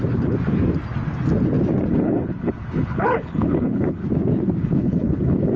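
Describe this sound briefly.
Dogs vocalizing at close quarters: a small dog growling warnings at a husky that keeps pushing in on him to play.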